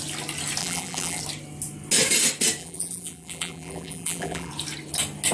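Steel spoon clattering and scraping against a steel cooking pot of liquid, with water sloshing. The loudest clatter comes about two seconds in, followed by a few lighter knocks.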